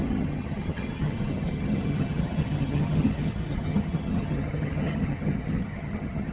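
Two-car diesel multiple unit passing close by: its engine runs under the steady rolling of the wheels, with occasional clicks as the wheels cross rail joints.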